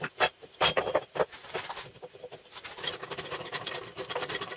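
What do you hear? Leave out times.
Wooden blocks and pine strips clacking and knocking against steel rectangular-tube bars as they are laid into a homemade bar clamp and its wooden jaws are fitted, with scraping and sliding between the sharp knocks.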